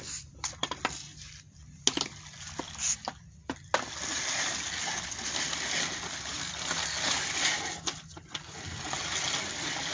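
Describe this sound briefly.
Plastic baby walker knocking and clicking against a stick and the stone floor.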